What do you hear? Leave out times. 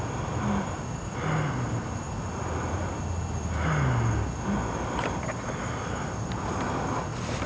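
Night-time outdoor ambience: insects trilling steadily at a high pitch, with a few faint, short, low falling sounds and a couple of soft clicks.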